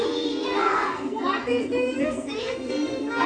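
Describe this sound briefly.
A group of toddlers chattering and calling out at once, many high voices overlapping.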